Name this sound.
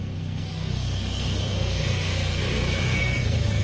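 motor vehicle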